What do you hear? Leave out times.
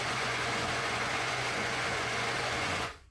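Small personal blender running steadily, blending overripe banana and milk into a shake.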